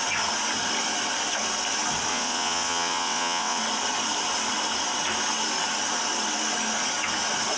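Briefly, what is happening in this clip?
Water running steadily into a bathtub full of muddy water.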